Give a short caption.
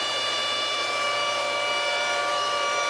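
Bitmain Antminer S9 SE Bitcoin miner's cooling fans running steadily: a loud, even rush of air with several high, steady whining tones over it.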